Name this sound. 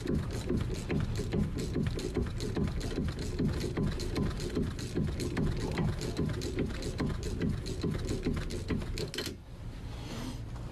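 wrench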